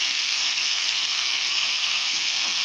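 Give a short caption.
Chopped shawarma meat and merguez sausages sizzling steadily in a hot, smoking pan.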